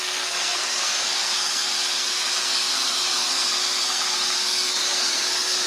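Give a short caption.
Vacuum cleaner running steadily with a constant hum.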